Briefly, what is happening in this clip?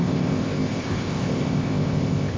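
Ambient ocean soundscape: waves washing in a soft, even rush that slowly swells and ebbs.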